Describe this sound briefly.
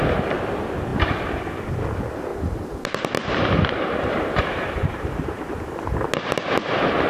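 Fireworks display.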